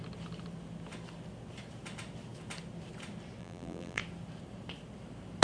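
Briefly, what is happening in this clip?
Clay being wedged by hand on a plaster slab: quiet, irregular pressing and soft knocks as the ball is pushed down into itself over and over, over a steady low hum.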